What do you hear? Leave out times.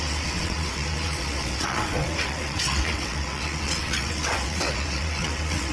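Steel ladle clanking and scraping against a wok while noodles and vegetables are tossed in broth over a gas burner.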